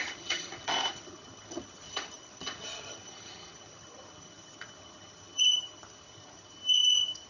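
Xiaomi Yi action camera beeping: one short beep, then about a second later two quick beeps. Before that, clicks and rustles as the small plastic camera is picked up and handled.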